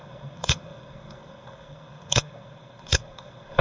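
Computer mouse button clicking four times, single sharp clicks about a second apart, each one placing a control point of a spline.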